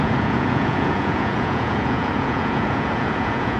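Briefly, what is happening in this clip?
Steady road traffic and engine noise.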